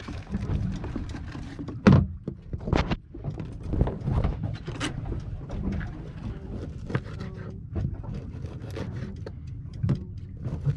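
A bait-cutting board being fitted onto its mount on a boat, a run of knocks and clatters with two louder thumps about two seconds in, then a knife cutting bait on the board near the end.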